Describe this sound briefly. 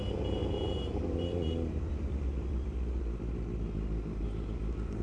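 Kawasaki Z900's inline-four engine and exhaust accelerating hard.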